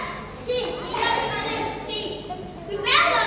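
Children's voices speaking lines in a large, echoing hall, with one louder, rising exclamation about three seconds in.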